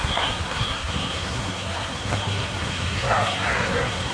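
Outdoor ambience: wind rumbling on the microphone, with several short, high, falling chirps and a dog barking a few times about three seconds in.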